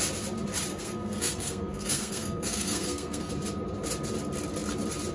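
Aluminium foil crinkling and crackling in irregular rustles as a sheet is pressed and crimped over a foil pan, over a steady hum.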